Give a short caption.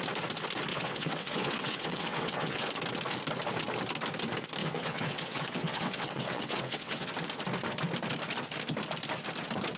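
Hail and heavy rain hitting a car's roof and windshield, heard from inside the cabin: a steady, dense patter of small impacts with no let-up.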